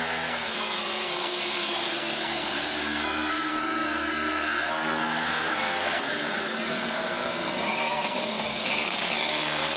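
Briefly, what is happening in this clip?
Mini quad bike's small two-stroke engine running, its pitch rising and falling repeatedly as the throttle is opened and eased.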